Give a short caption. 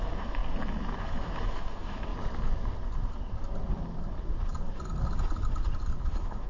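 Wind rumbling over the microphone of a camera on a moving bicycle, mixed with tyre noise on a dirt and gravel trail.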